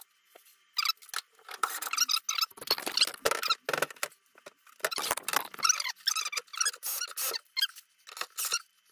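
Short, irregular squeaks and scraping rubs of the integrated freezer's door and fixings being handled and pushed into place.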